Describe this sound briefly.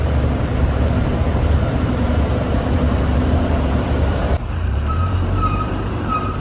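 Large passenger bus engines and road noise.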